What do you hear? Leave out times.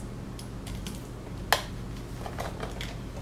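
Scattered small clicks and taps of hands handling a quadcopter drone frame and its small parts and tools on a rubber work mat, with a few sharper clicks, over a steady low hum.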